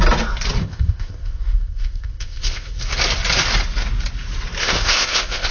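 Rustling and scratchy clicking from small objects being handled, a dense run of short rustles over a steady low rumble.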